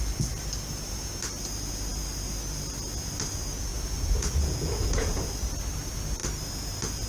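Sharp clicks, about six spread over the seconds, as buttons on a Dyson hot and cool fan's display board are pressed. Under them runs a steady, faint, high-pitched whine that wavers slightly, the oscillation from the freshly repaired, mains-powered control board.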